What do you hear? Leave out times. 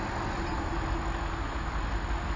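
Diesel locomotives idling in a rail yard: a steady low rumble with a steady hum.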